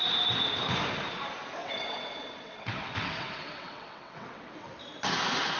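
A volleyball being struck again and again during a rally, each hit a sharp smack that echoes through the sports hall. The loudest hits come just after the start and about two-thirds of the way through.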